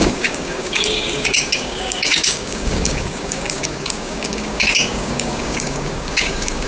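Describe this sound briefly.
Caged budgerigars chirping and chattering in quick, scattered bursts of high notes.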